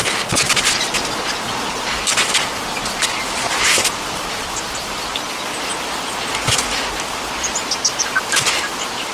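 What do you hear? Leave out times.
Paintbrush dabbing and scraping red gloss paint over the gear wheel of a Millers Falls No. 118 breast drill, giving irregular light taps and bristle scratches against the metal.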